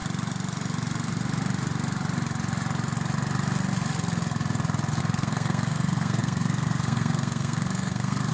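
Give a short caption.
Ride-on garden tractor's engine running steadily while mowing long grass.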